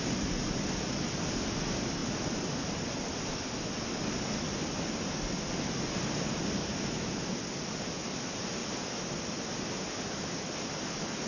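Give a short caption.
Steady rushing of the Carbon River over its rocky bed below a suspension bridge.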